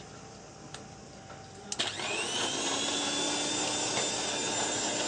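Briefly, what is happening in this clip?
A few knocks as the jar is set on an electric mixer-grinder.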